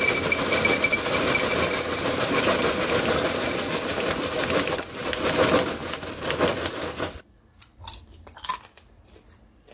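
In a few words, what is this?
popcorn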